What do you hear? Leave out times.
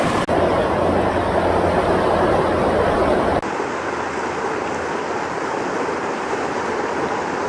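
Shallow mountain stream rushing steadily over rocks and small rapids.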